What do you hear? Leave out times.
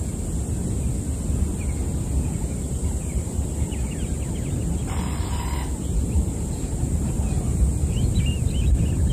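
Ambient bush sounds of insects and birds.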